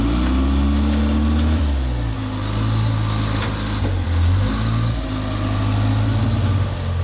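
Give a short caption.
Wheel loader's diesel engine running, its revs rising and falling again and again as it works.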